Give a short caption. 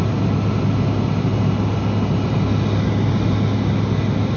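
Steady cabin noise of an Embraer E175LR climbing out after takeoff, heard from inside the cabin: its GE CF34-8E turbofan engines running with a steady rush of air and a strong, steady low drone.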